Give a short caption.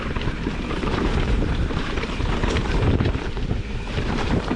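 Mountain bike descending a dirt forest trail, heard from a handlebar-mounted camera: steady wind rush on the microphone mixed with the continuous rumble and rattle of the bike and tyres over the rough ground.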